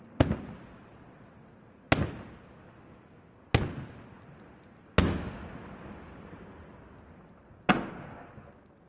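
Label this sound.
fireworks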